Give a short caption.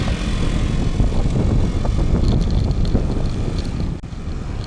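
Heavy wind buffeting the microphone of a bicycle-mounted camera while riding along a road.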